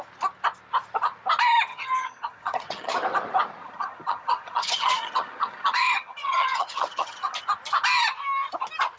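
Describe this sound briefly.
A flock of chickens clucking continually. Short scrapes and knocks from a hoe working through old straw on the coop floor come in between the calls.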